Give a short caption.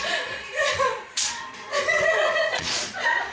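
Women laughing loudly and shrieking, mixed with several sharp slaps.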